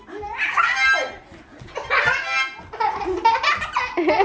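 Young children laughing and squealing, with blown notes from small toy harmonicas mixed in.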